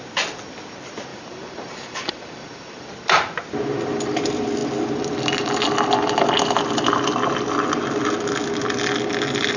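A few faint taps, a sharp click about three seconds in, then hot water poured steadily from an electric kettle into a ceramic mug holding a tea bag.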